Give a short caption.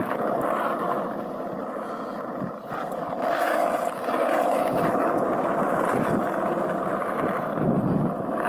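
Skateboard wheels rolling over rough asphalt: a steady rumble that swells louder a few times along the way.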